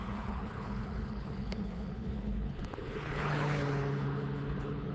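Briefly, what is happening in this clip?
Road traffic passing close by, with a steady engine hum throughout.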